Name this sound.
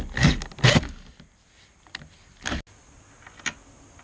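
metal handling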